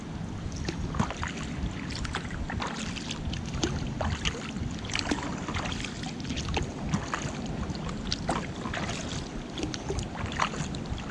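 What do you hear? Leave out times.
Kayak being paddled on a calm river: the paddle dips and water drips and laps against the hull, with many small irregular ticks and splashes over a steady watery hiss.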